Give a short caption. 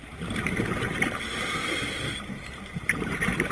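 Scuba diver's regulator breathing, heard muffled through an underwater camera housing.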